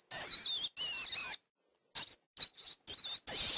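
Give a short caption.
Rat squeaking.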